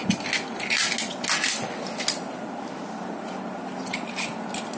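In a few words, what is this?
handling noise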